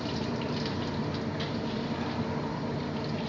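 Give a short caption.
Water running from a sink tap and splashing as a man washes his face, over a steady hum.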